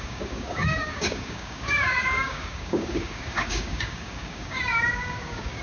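Kitten meowing faintly: three short, high meows, about a second in, about two seconds in, and about five seconds in.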